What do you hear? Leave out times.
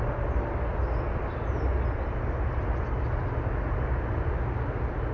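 Steady open-air background noise with a low rumble, of wind or distant traffic, and faint short bird chirps now and then.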